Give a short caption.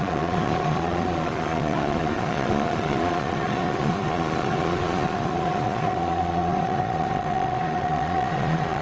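The gasoline engine of a WWII-era DUKW amphibious "duck" running steadily under way, loud and close.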